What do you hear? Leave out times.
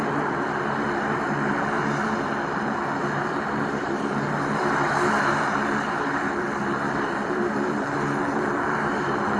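Lockheed Martin C-130J Hercules taxiing, its four Rolls-Royce AE 2100 turboprops with six-bladed propellers running steadily: a low propeller hum over turbine noise.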